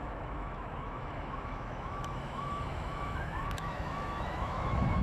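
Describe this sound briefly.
Approaching fire engine's siren sounding in quick repeating pulses.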